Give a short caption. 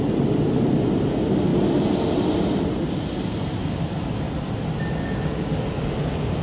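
Aquatus Prime automatic car wash gantry running its air-dryer blowers over the car, heard from inside the cabin as a loud, steady rush.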